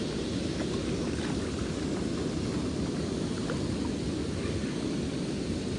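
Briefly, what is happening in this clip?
Steady low rumble of wind buffeting the microphone over flowing river water.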